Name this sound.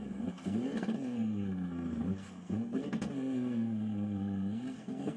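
truck engine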